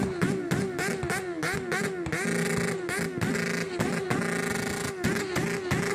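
Motorcycle engine revved hard over and over, its pitch surging up and dropping several times a second. About two seconds in, and again about four seconds in, the revs are held steady high for around half a second.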